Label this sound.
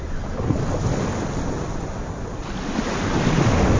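surf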